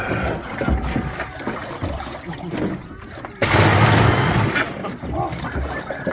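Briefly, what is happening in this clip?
Water poured from a bucket into a large tank, splashing in two pours.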